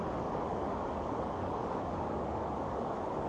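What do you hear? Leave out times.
Steady rush of a mountain stream running over rocks.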